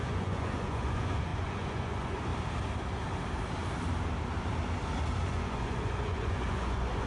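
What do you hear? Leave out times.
InterCity passenger coaches passing through the station: a steady rumble of steel wheels on the rails.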